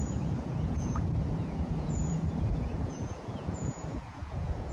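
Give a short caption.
Wind buffeting the camera microphone: a low noise that rises and falls with the gusts. A few faint bird chirps sound over it.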